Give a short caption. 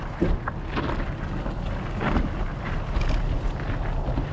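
Wind noise on an action camera's microphone while riding a Specialized Epic Evo mountain bike over a dirt and gravel trail, with the tyres crunching and the bike rattling.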